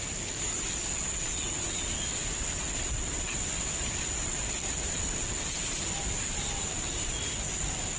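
A steady, high-pitched insect drone holding one unbroken note, with a few faint clicks as the small plastic speaker is handled.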